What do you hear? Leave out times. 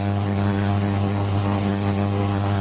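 A steady low hum with an even hiss behind it, unchanging throughout.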